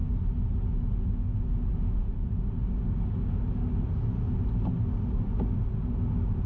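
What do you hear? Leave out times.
Steady low rumble of a car driving at an even speed, with a steady hum running under it.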